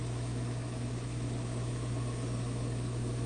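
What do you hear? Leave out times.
Pool pump's newly installed 1.5 hp HST150 electric motor running after start-up, pump primed: a steady, loud hum over an even whirring rush.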